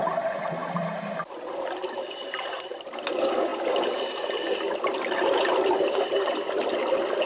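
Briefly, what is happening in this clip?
Underwater camera sound of moving water.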